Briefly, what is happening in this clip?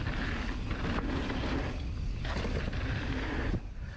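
Mountain bike rolling fast down a dirt and gravel trail: tyre noise and rattling over the bumps, under heavy wind rushing over the camera microphone, with a few brief dips.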